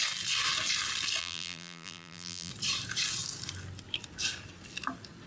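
Wooden spatula stirring tamarind water in a stainless steel pot: liquid swishing and sloshing, loudest for the first couple of seconds, then in lighter, separate swishes with a few light taps.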